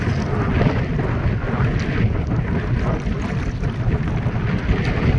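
Wind buffeting the microphone at the seaside, a continuous rumbling rush.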